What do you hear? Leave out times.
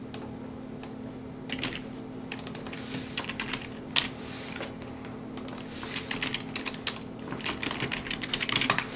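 Typing on a computer keyboard.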